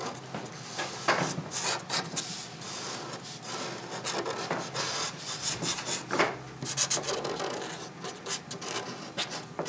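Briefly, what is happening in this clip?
A pen drawing on paper: the tip scratching and rubbing across the sheet in short, irregular strokes.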